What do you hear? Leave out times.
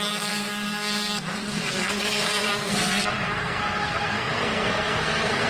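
Mini motocross bikes racing.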